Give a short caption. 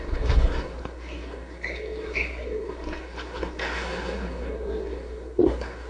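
Tennis ball struck by racket on a clay court.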